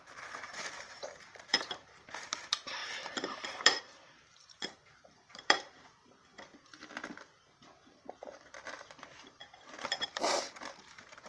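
Metal spoon scraping and clinking against a bowl while eating, with several sharp clinks, interspersed with mouth sounds of eating.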